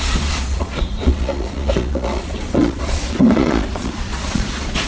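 Plywood panels of a wheel arch box being handled and pressed together by hand: a few scattered light knocks and rubs of wood on wood, the loudest cluster about three and a half seconds in.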